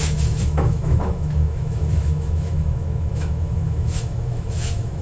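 Steady low hum, with a few short rustles and soft taps from something being handled.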